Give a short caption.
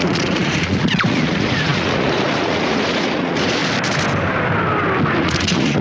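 Battle sound: a steady barrage of shell explosions and gunfire, dense and unbroken, with a few falling whistles.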